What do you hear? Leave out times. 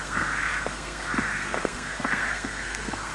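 Crows cawing.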